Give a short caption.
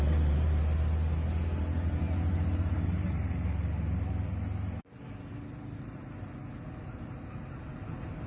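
Heavy diesel trucks pulling through a bend, a deep steady engine drone from several separate passes cut together.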